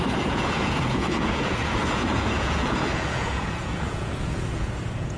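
Passenger train running through a level crossing, its wheels clattering over the rails, the sound slowly dying away as the last carriages clear the crossing.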